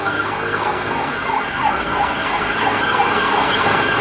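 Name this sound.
police siren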